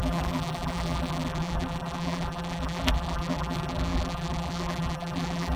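Steady low rumble inside a Melbourne suburban electric train as it draws to a stop at a platform, with a single sharp click about three seconds in.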